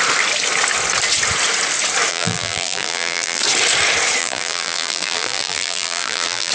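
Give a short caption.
Small mountain spring trickling over stone ledges into a shallow rocky stream, a steady gurgling trickle. A few sharp clicks and brief low thumps sound over it.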